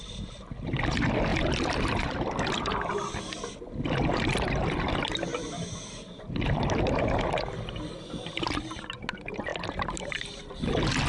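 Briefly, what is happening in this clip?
A scuba diver breathing through a regulator underwater.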